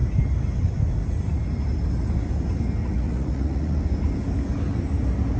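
Steady low outdoor rumble of a city street, with no distinct events standing out.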